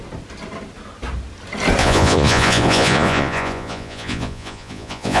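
Racing pigeon flapping its wings in a brief flurry of wingbeats about one and a half seconds in as it flies down from its perch.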